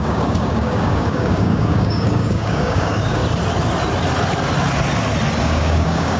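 Traffic noise with a yellow school bus's diesel engine running as it drives past. The low engine drone grows stronger about four and a half seconds in.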